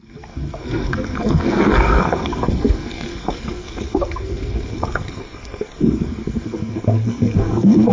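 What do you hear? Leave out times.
Underwater sound as heard through a diving camera's housing: water rushing and bubbling around a spearfisher.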